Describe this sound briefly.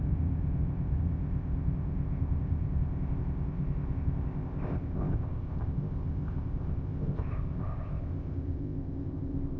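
Hitachi Class 802 express train running at speed, heard from inside the coach.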